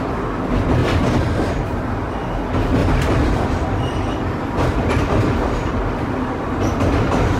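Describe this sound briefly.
Vintage Australian streetcar running along the rails, heard from inside its front cab: a steady low rumble of wheels and motor.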